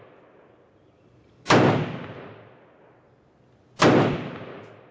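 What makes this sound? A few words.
rifle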